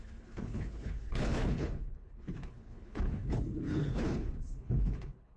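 Several heavy slams and thuds of a police van's doors being shut, the loudest about one and a half seconds in and again between three and four and a half seconds in, with a low rumble under them.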